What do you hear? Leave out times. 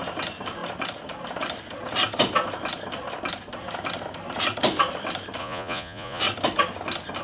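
1910 Blackstone horizontal oil engine running nicely, its governor working: a steady fast clatter of valve gear and moving parts.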